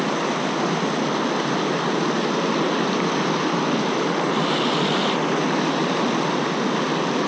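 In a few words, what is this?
river rapids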